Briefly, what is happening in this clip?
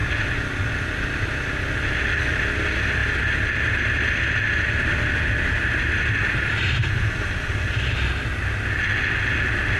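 Wind buffeting the camera microphone on a moving motorcycle, over the steady running of a Honda CBR125's small single-cylinder engine, rising and easing slowly with speed.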